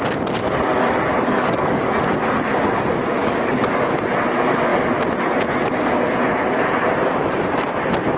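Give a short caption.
Steady jet roar from the Red Arrows' formation of BAE Hawk T1 jets flying overhead.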